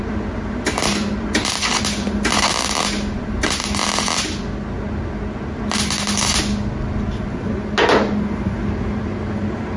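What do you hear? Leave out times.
MIG welder laying tack welds on thin sheet-steel hood panel.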